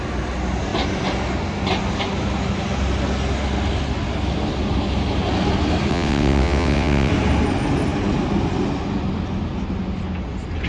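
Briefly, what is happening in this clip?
City traffic noise.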